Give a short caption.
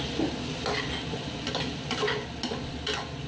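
Metal spoon stirring a sizzling vegetable masala in a pressure cooker, scraping the bottom and clicking sharply against the pot's side several times.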